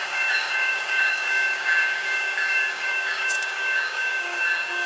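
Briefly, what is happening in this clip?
Sonoma-Marin SMART diesel multiple unit rolling slowly through a grade crossing, its engine and wheels making a low rumble.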